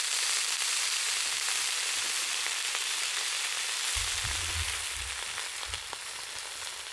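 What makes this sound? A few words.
frying pan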